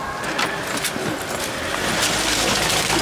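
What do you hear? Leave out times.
A wheeled suitcase is handled and pushed into a bush, giving scattered clicks and knocks.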